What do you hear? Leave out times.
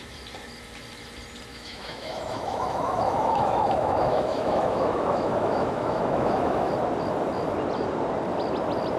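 Chicken and sauce sizzling and crackling in a frying pan over a portable gas stove burner.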